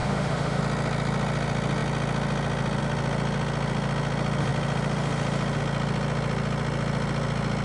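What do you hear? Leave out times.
Engine running steadily at a constant speed with an even low throb, powering a pump that drives water out through a large pipe.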